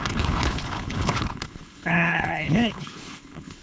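Dry straw rustling and crunching as it is shovelled, then a single loud bleat about two seconds in, lasting under a second.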